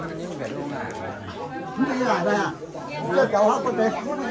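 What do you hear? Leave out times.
Several people talking at once in overlapping chatter.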